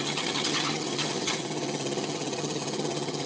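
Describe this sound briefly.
Construction-site machinery.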